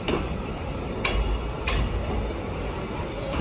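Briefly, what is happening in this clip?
A train running past on the tracks.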